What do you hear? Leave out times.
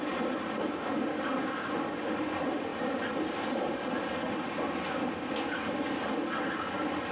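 Freightliner Class 66 diesel locomotive running through with its two-stroke V12 engine droning steadily.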